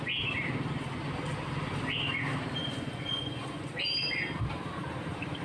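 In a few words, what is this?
bird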